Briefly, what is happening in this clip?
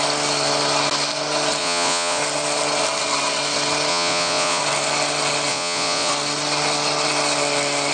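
Angle grinder converted into a grass cutter, running with a metal blade and cutting through weeds and grass: a steady motor whine with the hiss of the cutting.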